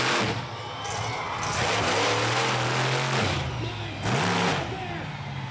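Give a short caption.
Monster truck engine revving hard and easing off, its pitch rising and falling.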